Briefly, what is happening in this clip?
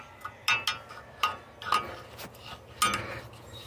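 Screwdriver tip clinking and scraping against the parking-brake shoe hardware inside a 2003 Ford Explorer's rear rotor hat while a retaining clip is pried loose. A dozen or so irregular metallic clinks, each with a brief ring.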